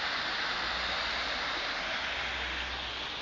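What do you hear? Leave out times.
Steady rushing and splashing of floodwater running over a street after a cloudburst.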